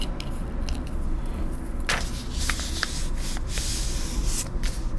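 Hands handling a Lamy Safari fine-nib fountain pen and pressing a notebook open: light clicks and paper rubbing, with one sharper knock about two seconds in. Near the end the steel nib touches down and starts scratching on the paper.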